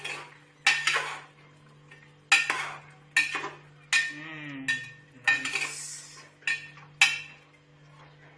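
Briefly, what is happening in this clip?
Metal ladle stirring and scraping chicken in a large aluminium pot, about a dozen irregular clinks and scrapes against the pot's sides, with brief ringing. The chicken is partly cooked for biryani.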